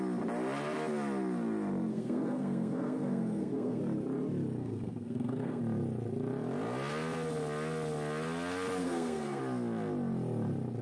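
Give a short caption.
Honda TMX 125 Alpha's single-cylinder four-stroke engine idling steadily through an aftermarket SC Project slip-on muffler with a 51mm elbow, with an even exhaust beat.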